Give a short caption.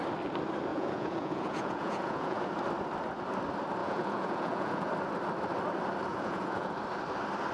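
Longboard urethane wheels (Abec 11 Centrax and Orangatang Kegels) rolling fast downhill on asphalt, a continuous even rolling rush.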